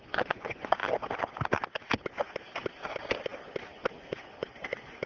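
Handling noise from a handheld camera being jostled and carried: rapid, irregular clicks and knocks with rustling against the microphone.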